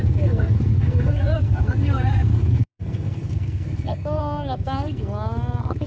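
People talking over the steady low rumble of an idling engine. The sound cuts out briefly about halfway through.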